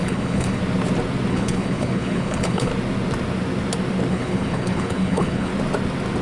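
A few scattered light clicks and taps as a screwdriver works screws out of the plastic case of a Sharp EL-160 calculator, over a steady low hum.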